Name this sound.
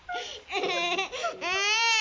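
voice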